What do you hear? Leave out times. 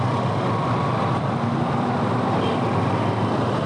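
Motorcycle riding through city traffic: a steady rush of wind and engine noise.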